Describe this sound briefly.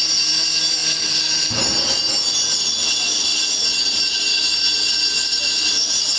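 Pneumatic air chisel hammering on a steel MIG-welded test plate, a steady, loud, high-pitched metallic rattle, as the weld face is cleaned before a break test.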